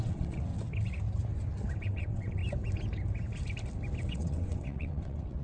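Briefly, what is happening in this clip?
A flock of young Pekin, golden and Blue Swedish ducklings peeping and calling as they waddle and forage, with scratching and rustling in the wood shavings underfoot.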